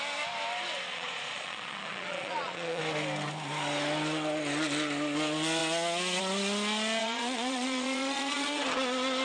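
Open-top racing sports-prototype engine passing close and pulling away up a hill climb road; its note dips as it goes by, then rises steadily as it accelerates away.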